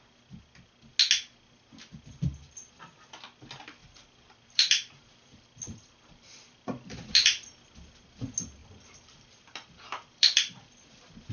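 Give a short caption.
A dog pawing and nosing at a small plastic target disc on a rubber mat.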